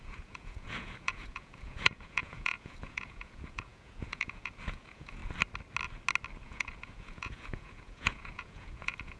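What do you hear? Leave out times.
Mountain bike ridden over a bumpy trail, heard from a camera mounted on it: irregular clicks and rattles over a steady low rumble of tyres and wind.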